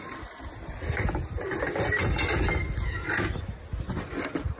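A few short knocks and scrapes as a stainless steel French press carafe holding ground coffee is handled over a table, over an uneven low rumble.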